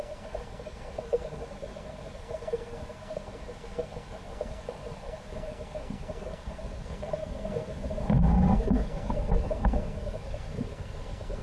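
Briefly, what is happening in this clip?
Muffled underwater sound picked up by a submerged camera: a steady low hum.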